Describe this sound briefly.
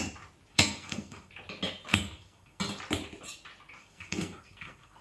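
Wire potato masher working boiled potatoes with butter and lard in a stainless steel pot.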